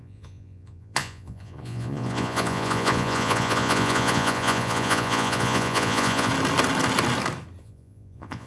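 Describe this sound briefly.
Singer 403A sewing machine stitching a half-circle fashion-disc pattern through fabric.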